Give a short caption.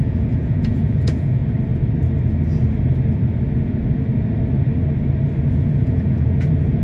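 Steady low rumble inside an airliner cabin as the plane taxis, with a faint steady hum and a few light clicks.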